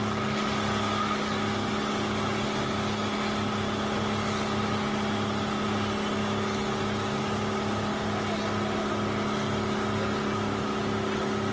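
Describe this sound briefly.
Boat engine running steadily at speed, a constant drone with a rush of wind and water over it.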